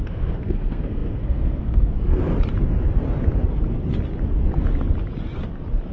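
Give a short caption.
Low, continuous rumble from the Fagradalsfjall eruption's lava fountain, mixed with wind buffeting the microphone.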